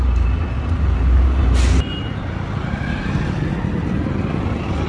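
Road traffic: a heavy vehicle engine's low rumble, with a short burst of hiss near two seconds, after which the rumble drops away and a lighter traffic noise goes on.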